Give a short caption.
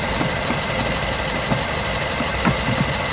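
BMW engine idling steadily after its ignition coils and spark plugs have been replaced. A few sharp plastic clicks and knocks come as hands fit the plastic cowl cover back into place.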